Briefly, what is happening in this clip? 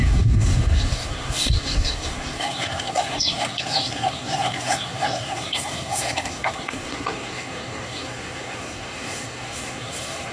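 Light handling of wood and bamboo.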